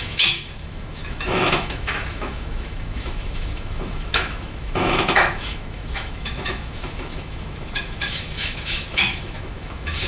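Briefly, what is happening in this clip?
Palette knife scraping and tapping against a palette as oil paint is mixed, in irregular strokes with a few sharp clicks.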